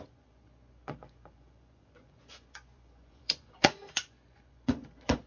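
Scattered sharp clicks and knocks from a hand staple gun and other craft tools being handled on a table. The loudest come as three quick clicks a little past halfway, then two more near the end.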